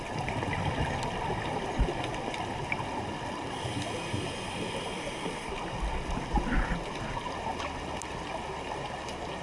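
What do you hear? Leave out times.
Muffled underwater rush of water moving past an action camera's housing on a drift dive.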